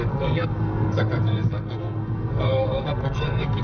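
Steady low drone of engine and road noise inside a Volkswagen Golf 5 GTI cruising at motorway speed. Its 2.0-litre turbocharged four-cylinder is tuned with a downpipe and remapped software.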